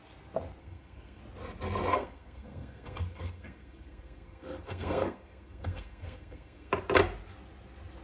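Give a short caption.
Kitchen knife slicing cherry tomatoes on a wooden cutting board.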